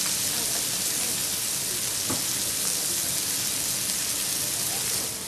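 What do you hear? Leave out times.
Chicken and pork pieces sizzling on a hot steel teppanyaki griddle.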